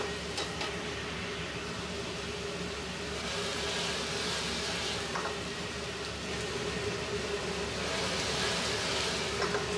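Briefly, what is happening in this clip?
Noodles frying in oil in a wok, shallow-fried into a crisp noodle cake.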